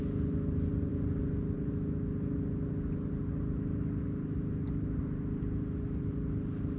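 Mercury outboard motor running at a steady low speed. Two sharp clicks sound over it, about a third of half a second in and again near the end.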